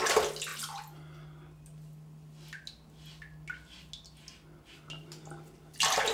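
Tap water running into a sink as a safety razor is rinsed under it, stopping about half a second in. A quieter stretch follows with a low hum and a few short, light scratches of razor strokes and drips, and the tap runs again near the end.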